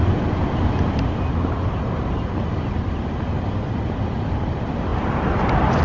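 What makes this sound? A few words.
traffic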